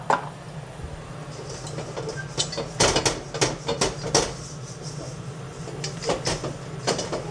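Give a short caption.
Scattered kitchen-prep clicks and knocks: a kitchen knife and a plastic cutting board, and raw meat slices handled from a plastic tray.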